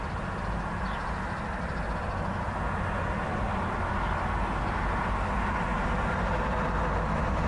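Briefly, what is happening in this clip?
Road traffic at an intersection: a steady hum of passing cars.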